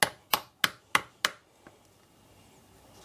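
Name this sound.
tool tapping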